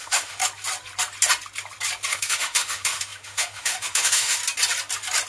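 Wire whisk beating milk in a metal saucepan, its wires ticking and scraping rapidly against the pan's sides and bottom.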